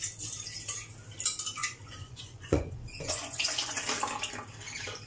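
Yogurt thinned with lukewarm water, scraped with a spatula out of a plastic pot and poured into a glass mixing bowl: irregular splashing and scraping, with a knock about two and a half seconds in.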